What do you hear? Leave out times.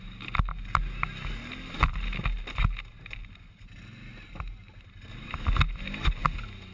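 Can-Am ATV engine running at low revs while the quad bumps and scrapes over logs and a scrapped car.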